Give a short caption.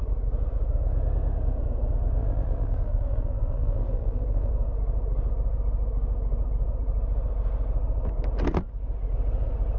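Harley-Davidson Fat Bob's Milwaukee-Eight 107 V-twin running steadily while riding slowly.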